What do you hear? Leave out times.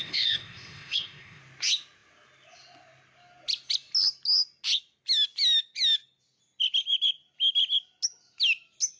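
Long-tailed shrike singing.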